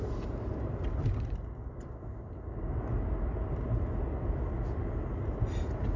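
Low, steady rumble of a car heard from inside its cabin, easing off briefly about one and a half seconds in.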